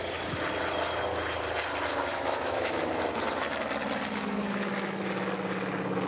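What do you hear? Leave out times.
Douglas A-1 Skyraider's Wright R-3350 18-cylinder radial engine and propeller in a low flyby. A loud rush of engine and propeller noise as it passes, its pitch dropping.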